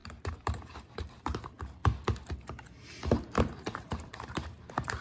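Metal fork stirring a thick, lumpy gravy mix in a plastic tub, making quick, irregular clicks and scrapes against the container.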